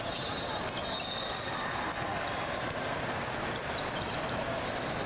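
Basketballs bouncing on a hardwood court amid the steady din of a big hall full of games, with a few short high squeaks.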